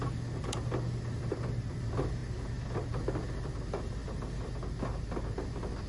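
A steady low hum, like a running motor or engine, with scattered light clicks and taps over it.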